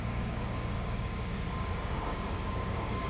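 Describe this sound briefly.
Alishan Forest Railway diesel locomotive running steadily as the train is worked on the track.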